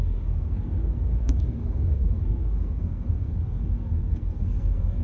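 Low, steady rumble of a car driving on the road, with a couple of faint clicks.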